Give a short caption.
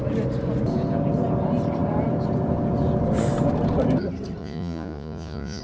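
A coach's engine and road noise heard from inside the passenger cabin.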